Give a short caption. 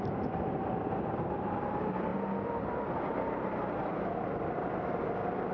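Go-kart engine running hard as heard from the driver's seat, its pitch rising and falling with the kart's speed through the corners.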